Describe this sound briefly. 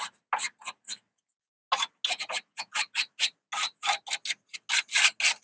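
Soft nylon bristle brush scrubbed in rapid, scratchy strokes across the aluminum fins of a Lennox condensing unit's coil, knocking off matted grass and cottonwood debris. The strokes come in runs with a few brief pauses.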